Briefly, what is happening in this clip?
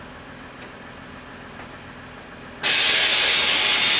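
Air suspension venting: a loud hiss of air let out of the bags, fading steadily as the car settles lower.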